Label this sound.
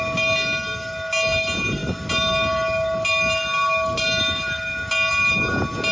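steam locomotive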